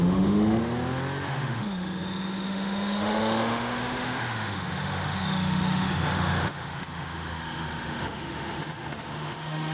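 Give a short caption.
1988 BMW K75 three-cylinder motorcycle engine under way, with wind rushing past. It pulls up through the gears.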